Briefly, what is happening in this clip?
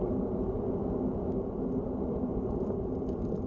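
Wind buffeting a handlebar-mounted camera microphone over the tyre noise of a road bike rolling along an asphalt path, a steady low rumble.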